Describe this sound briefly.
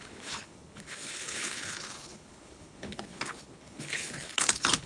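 Hands squeezing and kneading slime, with many sharp pops and crackles of trapped air bursting.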